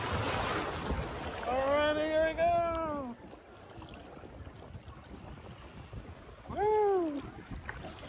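Water rushing and splashing down a water slide as a rider sets off, then the quieter swish of sliding down the flume. A person lets out a long wordless whoop about one and a half seconds in and a shorter one about six and a half seconds in.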